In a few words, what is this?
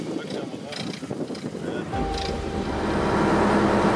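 motorboat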